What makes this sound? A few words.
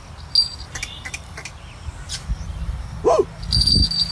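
animal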